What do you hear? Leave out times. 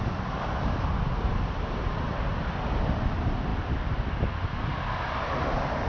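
Street traffic on a multi-lane road: cars driving past with steady tyre and engine noise, swelling as vehicles go by, with wind rumbling on the microphone.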